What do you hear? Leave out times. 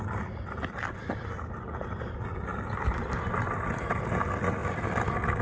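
Skateboard wheels rolling over rough asphalt, a gritty rumble with occasional small clicks that grows louder as the board comes closer.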